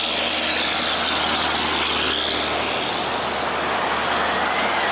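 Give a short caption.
Highway traffic with heavy trucks, cars and motorcycles passing one after another. Engine and tyre noise swells and fades with each pass over a steady low engine drone.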